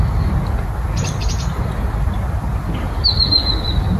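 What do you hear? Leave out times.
Small birds chirping faintly.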